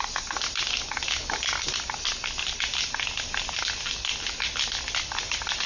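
Aerosol spray can hissing as a gloss clear coat is sprayed onto plastic car grilles, with many short irregular crackling clicks through the hiss.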